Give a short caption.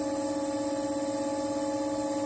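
Steady electrical or machine hum made of several constant tones that hold unchanged throughout.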